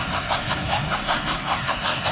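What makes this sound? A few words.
model train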